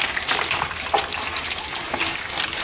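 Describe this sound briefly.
Two-week-old American Bully puppies eating minced raw meat from a shared dish: irregular wet smacking and slurping clicks.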